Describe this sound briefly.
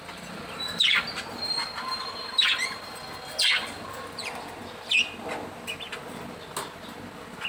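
Budgerigars chirping: short, sharp calls scattered one at a time.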